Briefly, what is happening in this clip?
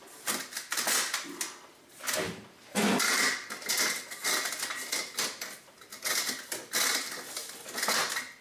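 Sheet-metal stove-pipe fittings being handled and worked into place by hand, making irregular metallic clicks, taps and rattles, with a faint ringing at times.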